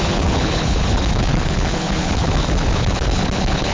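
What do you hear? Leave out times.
Quanum Nova Pro (Cheerson CX-20) quadcopter's brushless motors and propellers running loud and close, the pitch shifting up and down with the throttle.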